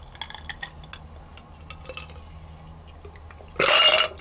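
A person drinking iced tea from a glass: small faint clicks of ice cubes and swallowing, then a loud breathy 'ahh' exhale lasting about half a second near the end.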